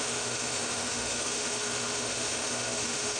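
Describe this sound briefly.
Metal lathe running steadily while a drill bit in the tailstock bores the core hole for a 6 mm thread into a workpiece spinning in a four-jaw chuck.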